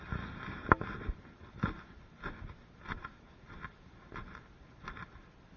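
A series of faint, light knocks, about one every half second or so, the sharpest about a second in and the rest growing quieter.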